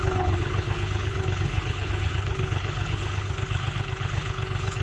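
John Deere 5405 tractor's three-cylinder diesel engine running steadily under load while pulling a subsoiler through the soil, a deep rapid pulsing with a steady engine note.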